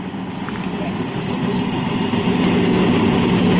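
A train approaching, its rumble growing steadily louder, with crickets chirping faintly that fade out under it.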